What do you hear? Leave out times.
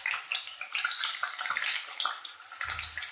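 Paneer cubes sizzling and crackling in hot mustard oil in a kadhai as more cubes are dropped in to fry.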